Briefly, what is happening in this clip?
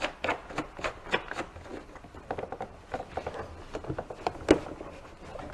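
Hard plastic parts of the DJI Agras T40's spray pump assembly clicking and knocking as they are handled and worked loose by hand: light, irregular taps, with one sharper knock late on.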